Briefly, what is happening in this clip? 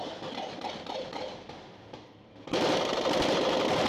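Gunfire from automatic weapons: repeated bursts and scattered single shots.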